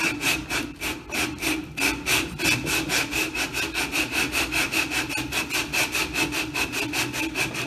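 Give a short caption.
Sandpaper on a sanding block rubbed back and forth over the sawn castle-joint slots at the top of a black walnut table leg.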